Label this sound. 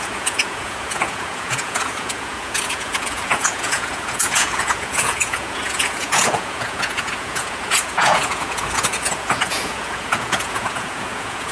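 handling noise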